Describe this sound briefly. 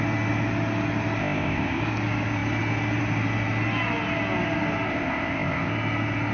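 Diesel engine of a single-drum road roller running steadily as it drives over a dirt road bed, with one sharp knock late on.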